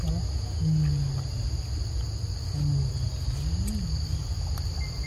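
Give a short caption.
Steady insect chorus droning at two high pitches.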